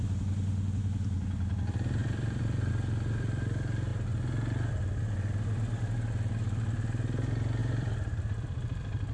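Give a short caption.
ATV engine running as the quad is ridden through mud and water, its speed rising and falling with the throttle, with a few knocks from the rough trail.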